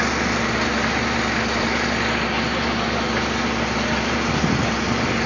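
Engine of a horizontal directional drilling rig running steadily at constant speed, a steady drone with a low hum beneath it.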